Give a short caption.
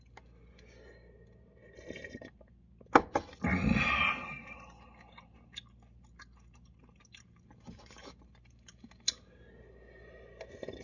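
A person eating cup instant noodles close to the microphone.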